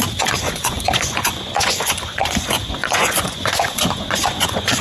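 A horse's hooves clip-clopping on a hard road at a walk, a steady beat of about three or four hoof strikes a second.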